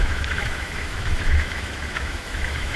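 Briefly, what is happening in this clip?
Skis sliding and scraping over packed snow on a downhill run.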